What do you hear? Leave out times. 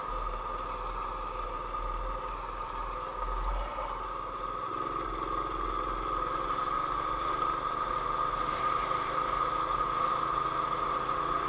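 Sears Roper mini bike's small engine running at a steady speed under way, holding one even pitch, with a few light rattles.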